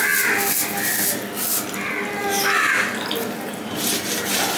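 Crows cawing several times, short harsh calls with the loudest about two and a half seconds in. Under them, short sharp clicks and smacks of fingers working rice on a steel plate and of chewing.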